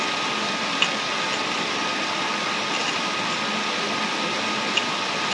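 Steady background hiss of the recording setup with a faint constant whine, broken by a few faint clicks about two seconds apart.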